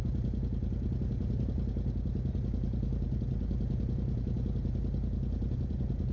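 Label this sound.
UTV engine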